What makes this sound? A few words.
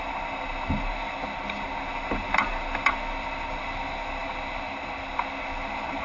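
knock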